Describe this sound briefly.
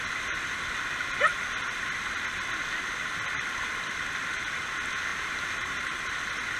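Shallow rocky forest stream rushing over stones, a steady rush of water, with a couple of brief faint sounds over it.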